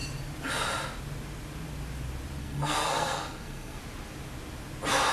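A woman breathing hard during diamond push-ups: three forceful exhalations, about two seconds apart.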